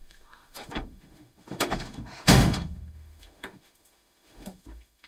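The van's side door slammed shut about two and a half seconds in, heard from inside the van, among smaller knocks and bumps as the driver climbs into the front seat.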